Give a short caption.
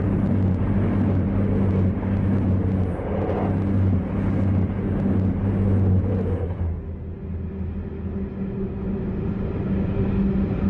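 Loaded freight wagons of a Class 66-hauled train rolling past at speed, their wheels clattering rhythmically on the rails.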